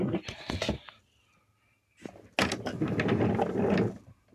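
Wooden toy trains clattering and clicking on wooden track as they are pushed by hand, with small knocks of wooden wagons against each other. There are a few clicks at first, a pause, then about a second and a half of clattering from about two and a half seconds in.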